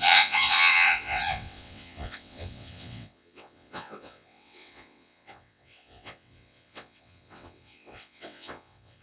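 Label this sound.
rooster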